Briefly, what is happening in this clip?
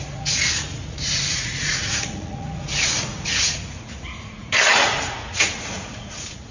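Masonry hand work with bricks and a trowel: a run of irregular scrapes and short knocks.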